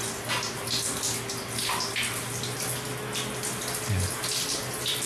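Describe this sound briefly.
Hand shower spraying water steadily onto a wet Siberian husky's neck and fur.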